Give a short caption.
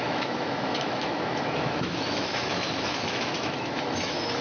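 SF500F3 fully automatic continuous film sealer running, its conveyor belts and film feed making a steady mechanical noise with frequent irregular clicks and knocks.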